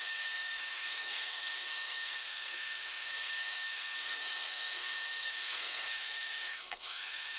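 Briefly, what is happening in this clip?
Electric heat gun running, a steady blowing hiss with a thin high whine from its fan, shrinking heat-shrink tubing over wire connections.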